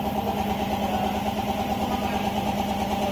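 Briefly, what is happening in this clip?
A small engine idling steadily with an even pulsing throb.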